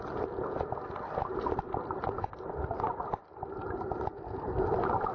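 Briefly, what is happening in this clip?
Muffled underwater sound from a camera held below the surface while snorkeling: a continuous gurgling, sloshing wash of water that swells and dips.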